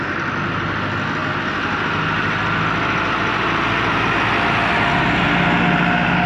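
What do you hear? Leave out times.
Tractors and road traffic passing, a steady wash of engine and road noise.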